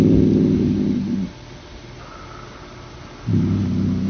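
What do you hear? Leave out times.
Adult grey cat growling.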